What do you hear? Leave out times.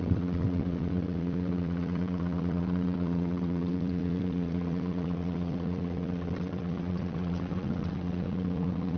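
Boat engine running steadily, an even drone that holds its pitch.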